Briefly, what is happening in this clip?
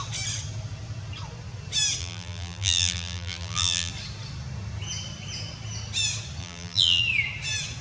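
Baby macaque squealing.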